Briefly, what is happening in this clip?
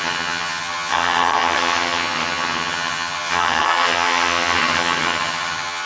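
Mercedes-Benz X253 GLC300's 2.0-litre turbocharged four-cylinder engine revved in place from idle in about ten sharp throttle blips, the revs sliding back down after each, the last few coming in quicker succession. The exhaust is heard through an ECU tune made to give pops and crackles on the overrun.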